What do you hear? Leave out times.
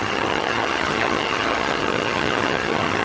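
Handheld hair dryers blowing on a client's hair: a loud, steady rush of air with a thin, high whine held throughout.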